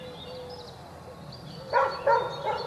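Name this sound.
dog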